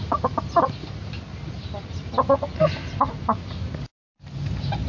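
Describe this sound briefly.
A flock of hens and roosters clucking.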